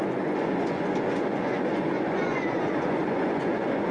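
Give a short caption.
Steady roar of engines and rushing air heard inside the passenger cabin of a Boeing 767-300 airliner in flight, with a few faint ticks.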